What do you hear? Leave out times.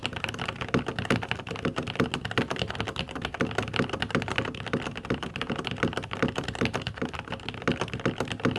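Fast, continuous typing on mechanical keyboards, a dense clatter of keystrokes. It starts on a full-size board and ends on a compact Jamesdonkey A3, and the keystrokes take on a higher-pitched clack with less low thock in the later part.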